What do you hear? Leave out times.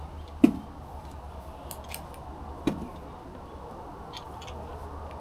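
Light clicking and jangling of climbing gear, carabiners and quickdraws on a lead climber's harness, as the climber moves up the rock.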